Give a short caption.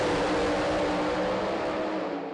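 Big-block Chevrolet V8 of the JCB GT backhoe dragster at full throttle on a drag run, its note rising in pitch.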